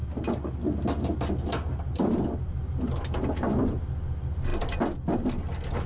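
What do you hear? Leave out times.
Steel safety chains on a gooseneck hitch clinking and rattling as the links are handled and adjusted, with a series of short metallic clinks over a steady low engine hum.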